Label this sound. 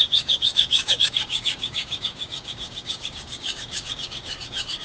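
hand sanding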